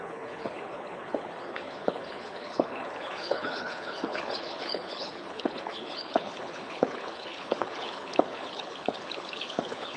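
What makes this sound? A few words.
water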